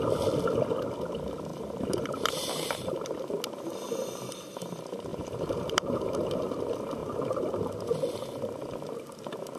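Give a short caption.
Scuba regulator breathing heard through a camera's underwater housing.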